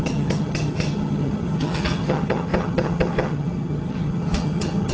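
Sharp clicks and knocks in quick runs as a plastic jar opener taps and works at the lid of a glass jar of chili bean paste, a lid that is stuck and hard to open. A steady low noise runs underneath.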